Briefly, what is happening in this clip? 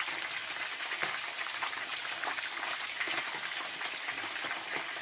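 Raw chicken pieces sizzling and crackling as they fry in hot oil in a non-stick pan, stirred now and then with a wooden spatula.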